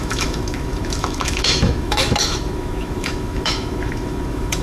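Metal spoon scraping and clinking against a stainless steel saucepan and bowl as soup is spooned from the tilted pan into the bowl: scattered light clicks, the sharpest about one and a half and two and a half seconds in.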